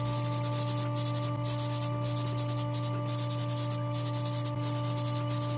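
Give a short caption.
Abrasive sanding on the rusty reel's parts.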